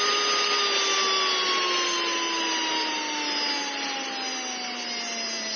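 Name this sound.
electric motor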